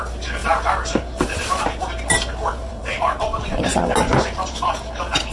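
A spoon scraping and tapping inside a foam takeout container as fried rice and shrimp are dished out, with scattered light clinks and one sharper clink about three and a half seconds in.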